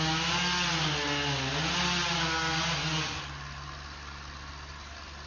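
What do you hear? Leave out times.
Husqvarna 572 XP two-stroke chainsaw idling.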